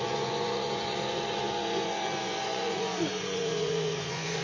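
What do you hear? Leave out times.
ATV engine held at high, steady revs while the quad is driven half-submerged through deep water.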